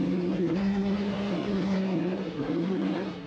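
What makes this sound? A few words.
engine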